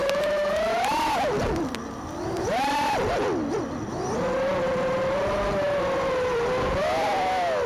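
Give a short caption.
Racing quadcopter's motors and propellers whining, the pitch rising and falling with the throttle.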